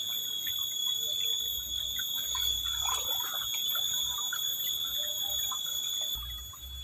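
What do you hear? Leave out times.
A steady high-pitched whine with overtones runs throughout.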